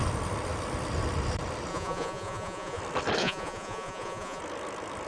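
Bicycle being ridden slowly, with a low rumble of wind and tyres that fades, and a short double rattle about three seconds in.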